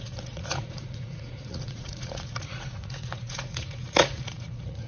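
Stapled paper packaging crinkling and tearing as it is pulled open by hand, with one sharp rip about four seconds in.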